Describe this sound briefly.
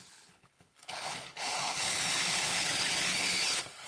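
Cordless drill boring a 1/4-inch hole through a sheet-metal chassis: a few light clicks as it is handled.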